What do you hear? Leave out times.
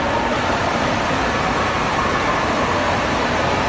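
Steady rushing noise of an indoor wave pool, with waves moving through the water.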